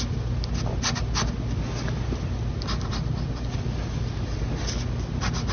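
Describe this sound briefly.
Ink pen drawing on paper: several short, faint scratches of the nib as lines are sketched.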